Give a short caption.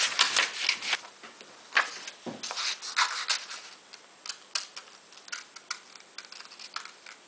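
Paper handled and rustled, with the crisp snips of scissors cutting a sheet of drawing paper.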